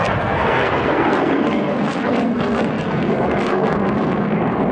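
Boeing F-15C Eagle's twin Pratt & Whitney F100 turbofans in afterburner as the jet climbs away overhead: a loud, steady, crackling rush.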